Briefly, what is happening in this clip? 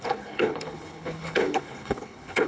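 Socket ratchet wrench working bolts on a motorbike frame.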